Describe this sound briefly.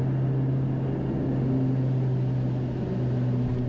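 Twin PT6A turboprop engines of a Beechcraft King Air 200, heard in the cockpit as a steady low drone during the landing.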